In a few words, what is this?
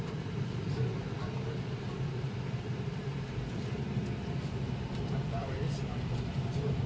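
car interior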